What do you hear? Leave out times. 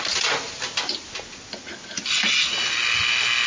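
Wooden rope-skipping automaton's mechanism: a few sharp wooden clicks and knocks.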